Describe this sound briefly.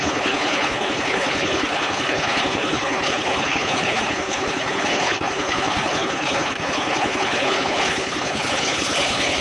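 Engine-driven circular sawmill running steadily, its large disc blade cutting through soft kapok (randu) wood being fed past it, with the sharper cutting noise rising for stretches.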